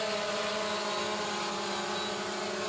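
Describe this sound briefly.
DJI Mavic Pro quadcopter's motors and propellers buzzing steadily in flight. The pitch wavers as it manoeuvres.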